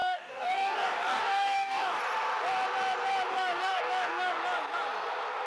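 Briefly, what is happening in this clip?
Futsal being played on a wooden indoor court: the ball striking the floor and feet, and many short shoe squeaks, with loud raised voices over it.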